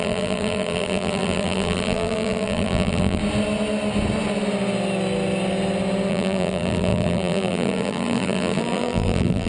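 DJI Phantom quadcopter's motors and propellers whirring steadily, heard close up from its onboard camera, the pitch shifting a little as it manoeuvres. Wind rumbles on the microphone, most strongly near the end.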